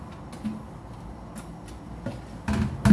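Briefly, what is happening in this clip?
A plastic washing basin being scrubbed with a sponge and turned in the sink, giving scattered rubs, knocks and thumps.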